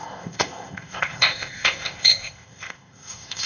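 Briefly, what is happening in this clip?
Paratha dough being handled and rolled out with a rolling pin on a floured wooden board: scattered light knocks and clicks.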